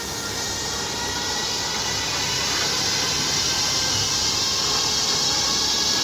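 DB Class 110 electric locomotive moving past: a steady whining rush with several fixed high tones over a hiss, growing a little louder about halfway through.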